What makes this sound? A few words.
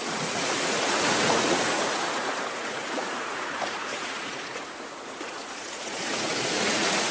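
sea waves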